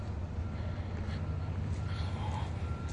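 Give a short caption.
The inline-six Detroit DD15 diesel of a 2016 Freightliner Cascadia idling steadily.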